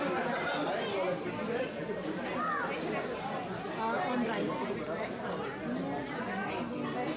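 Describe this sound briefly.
Many people talking at once in a crowded room, an indistinct chatter of overlapping voices with no one voice standing out, and a few short clinks now and then.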